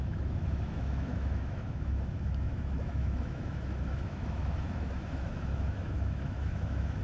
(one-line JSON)
{"title": "late aftrenoon sea, Novigrad - while reading, silently", "date": "2014-07-17 19:49:00", "latitude": "45.32", "longitude": "13.55", "timezone": "Europe/Zagreb"}